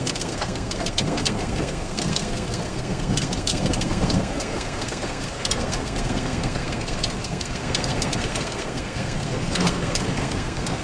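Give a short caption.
Steady rain falling, with many separate drops ticking close to the microphone.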